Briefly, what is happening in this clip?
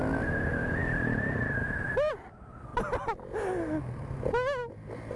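Single-cylinder supermoto engine revving hard under acceleration.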